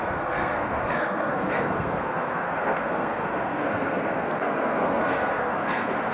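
Distant roar of a Boeing 777-200ER's Rolls-Royce Trent 800 engines at takeoff thrust during the takeoff roll, a steady rushing noise growing slightly louder. Over it a bird gives short calls, three in the first two seconds and a few more near the end.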